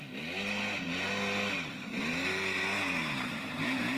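Quad bike (ATV) engine revving up and down over and over, its pitch rising and falling roughly once a second, with a few sharp knocks near the end.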